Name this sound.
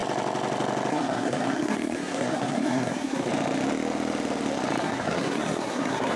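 model airplane engine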